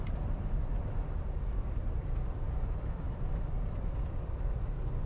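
Steady low rumble inside the cab of a Kenworth T680 semi truck cruising at about 70 mph: engine drone mixed with tyre and wind noise, with no change in pace.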